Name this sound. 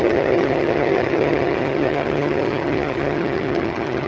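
model train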